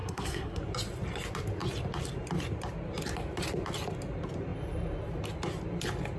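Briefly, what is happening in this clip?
A spoon stirring thick melted chocolate in a glass bowl, clicking and scraping against the glass in quick, irregular taps.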